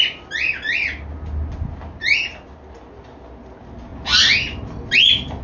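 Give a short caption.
Pet cockatiels calling.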